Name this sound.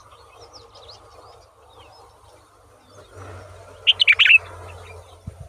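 bulbul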